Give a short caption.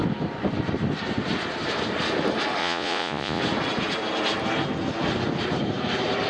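Cessna Citation twin-turbofan business jet flying overhead.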